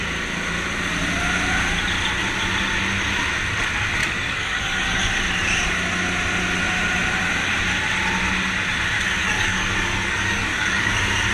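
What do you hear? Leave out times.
Onboard sound of a Sodi rental go-kart driven at speed, its motor's pitch rising and falling again and again as it accelerates out of corners and slows into them, over a steady noise of the running kart.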